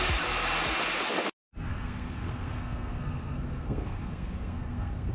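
Airbus A320 airliner taxiing, its jet engines running steadily with a thin whine over a dense rumble, cut off abruptly just under one and a half seconds in. After a brief gap comes a quieter, steady rumble beside an apron bus.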